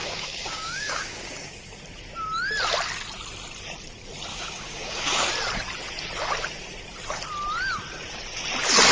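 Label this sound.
ocean waves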